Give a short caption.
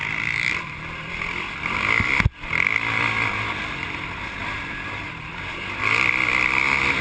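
ATV engine under racing load, revving up and easing off again and again with the throttle as the quad rides over rough dirt trail. The sound is picked up close by a camera mounted on the machine.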